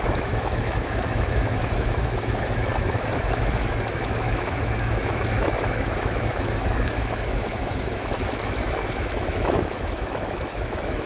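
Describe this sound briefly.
Road noise inside a moving car's cabin: a steady rumble of engine and tyres.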